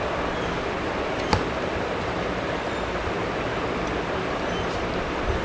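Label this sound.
plastic case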